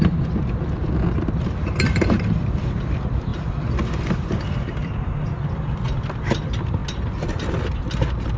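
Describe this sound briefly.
Handling noise of an LED corn bulb being fitted by gloved hands into a wall-pack light's E39 mogul socket.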